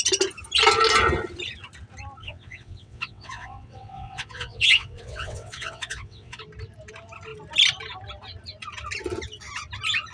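A flock of budgerigars chirping and chattering in quick, high notes. The chirps come thickest about half a second to one and a half seconds in and again near the end, with sparser chatter between.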